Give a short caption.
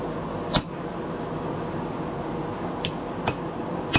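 Blacksmith's hand hammer striking a hot steel knife blade, held in tongs, on an anvil: sharp ringing blows at irregular spacing, sometimes two or three close together, with pauses between. A steady low hum runs underneath.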